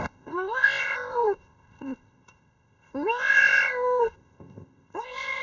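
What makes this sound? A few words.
kitten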